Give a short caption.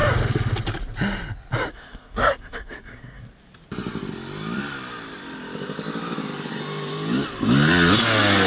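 Two-stroke Yamaha dirt bike revving in repeated bursts, its engine pitch rising and falling, as the rider blips the throttle for a pivot turn and lifts the front wheel.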